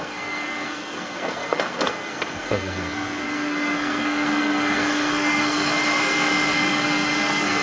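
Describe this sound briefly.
Electric stand mixer (Sumsun Tech) running steadily with an even whine, its whisk beating fresh cream in a stainless steel bowl until it doubles in volume.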